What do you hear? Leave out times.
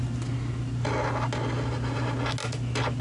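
Felt-tip marker scratching and tapping on paper in short, irregular strokes while colouring in a drawing, over a steady low hum.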